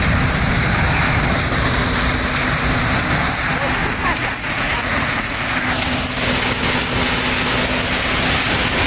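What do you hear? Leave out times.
Tractor-driven chickpea threshing machine running steadily: a loud, even mechanical din with a constant low hum, and the hiss-like rattle of chickpeas being shaken over its perforated steel sieve.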